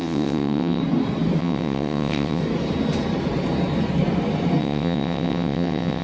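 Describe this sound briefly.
Tronxy X5SA 3D printer printing at speed: its stepper motors whir in changing pitches as the print head and the Zesty Nimble remote extruder move, over a faint steady high whine.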